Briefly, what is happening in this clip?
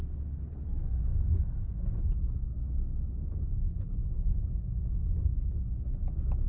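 Ram 2500 pickup truck running under load while pushing snow with a V-plow, a loud steady low rumble.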